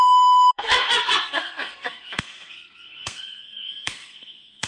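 A loud steady test-tone beep lasts under a second, then a woman breaks into high-pitched, squealing laughter, punctuated by four sharp smacks about a second apart.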